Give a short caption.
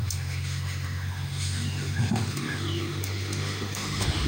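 A steady low hum, with a few light knocks from cookware being handled at a small charcoal stove.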